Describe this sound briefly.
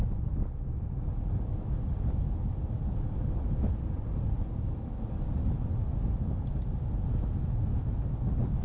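Steady low rumble of a velomobile on the move, with road noise and wind buffeting the microphone.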